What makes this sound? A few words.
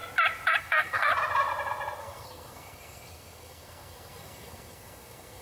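wild turkey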